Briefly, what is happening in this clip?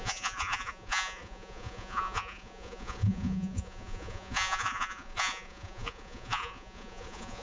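Computer keyboard keys clicking in quick runs with a few single taps, as Backspace and the hyphen key are pressed while editing text.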